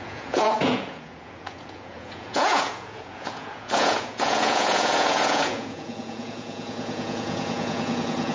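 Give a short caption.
Several short hissing blasts.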